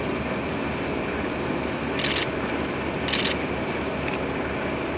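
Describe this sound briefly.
A steady mechanical hum under a constant rush of noise, broken a few times by brief louder gusts of noise.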